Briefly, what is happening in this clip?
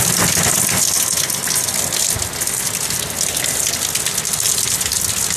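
Heavy rain falling on a wet, flooded street.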